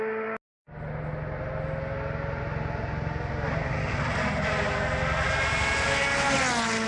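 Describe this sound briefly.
Rally car engines at full throttle.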